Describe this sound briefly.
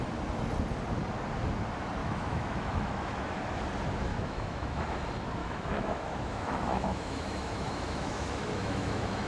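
Steam locomotive CT273, a Kawasaki-built C57-type 4-6-2, working a passenger train past with a steady running noise. It is mixed with road traffic from a highway beside the line.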